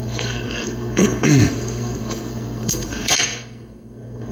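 A person clears their throat in two short rasps about a second in, over a steady low hum. Around three seconds in, metal kitchen tongs click twice against the plate and pot while handling the bratwursts.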